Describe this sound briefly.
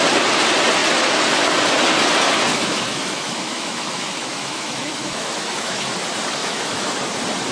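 Hail and rain pouring down onto paving, a dense steady hiss.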